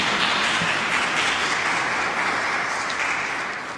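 A congregation clapping in a steady patter that thins out and dies away near the end.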